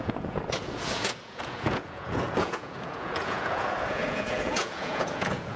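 Aggressive inline skates rolling on a concrete floor, with repeated sharp clacks of skates landing and striking a ledge; the loudest is a single crack about two and a half seconds in. Near the end a skate grinds along the edge of a box.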